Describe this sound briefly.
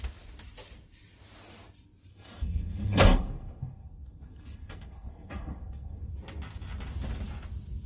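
Old ZREMB licence passenger lift in motion: a steady low rumble from the car and its machinery, with scattered clicks and knocks.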